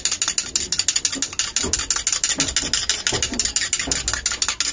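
A raw egg being beaten by hand in a small bowl, the utensil clicking against the bowl's side in a rapid, even rhythm of about eight or nine strokes a second.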